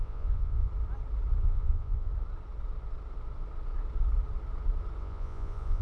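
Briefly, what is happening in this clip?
Heavy diesel dump trucks running, a deep steady rumble.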